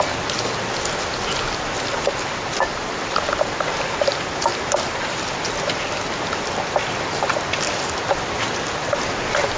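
Fingers pressing and rubbing chopped chili seasoning paste into raw, scored pig ears, making soft, irregular wet clicks and squelches over a steady faint hiss.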